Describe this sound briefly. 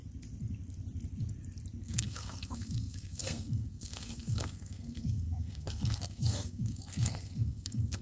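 Shallow water in a flooded rice field splashing and dripping.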